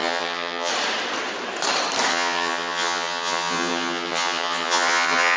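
Badminton rackets striking a shuttlecock during a rally: a few sharp, crisp hits one to three seconds apart in a large hall, the loudest about five seconds in. The hall's background noise grows louder near the end.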